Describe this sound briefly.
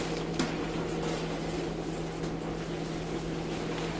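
Steady hum of an air scrubber's fan running.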